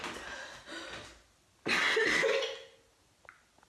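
A young woman coughing harshly: two rough bursts in the first second and a half, then a louder, longer one with some voice in it about two seconds in.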